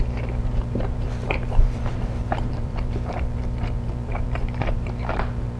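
Close-miked chewing of a bite of microwaved deep-dish cheese pizza: quiet wet mouth sounds with many small, irregular clicks.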